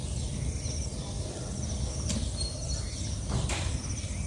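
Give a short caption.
Outdoor ambience.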